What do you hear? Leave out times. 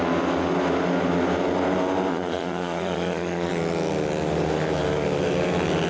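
Two 500 cc GM single-cylinder speedway motorcycle engines running at racing revs, their pitch wavering up and down as the riders throttle through the bends.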